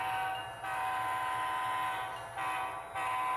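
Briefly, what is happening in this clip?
Model diesel locomotive's sound system.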